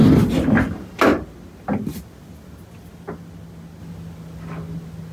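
A door being opened with a brief rush of scraping noise, then a sharp click and a second, smaller click as a light is switched off. After that only a faint, steady low hum is left.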